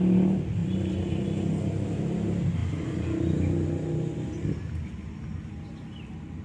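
A motor engine running close by, loud with a low hum for about five seconds, then dying away.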